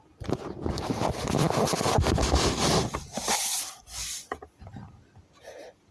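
Rubbing and scraping handling noise right at the phone's microphone, with many small clicks, dense for the first few seconds and then thinning to a few scattered knocks and rubs.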